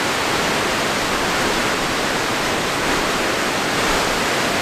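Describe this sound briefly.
Rushing river water pouring over falls, a steady, unbroken rush of white-water noise.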